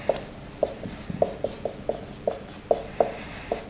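Marker pen writing on a whiteboard: short, irregular pen strokes, two or three a second, as letters and exponents are written.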